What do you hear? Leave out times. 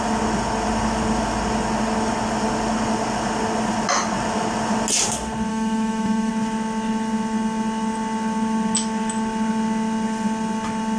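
Milling machine running with a steady hum and a faint whine.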